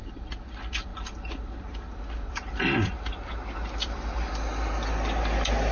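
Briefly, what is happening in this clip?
Eating in a truck cab: light clicks and taps of a wooden spoon and chopsticks against a plastic food container, over a low steady hum.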